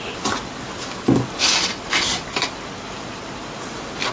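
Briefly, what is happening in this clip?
Cardstock being handled and folded along its score lines: a few short paper rustles.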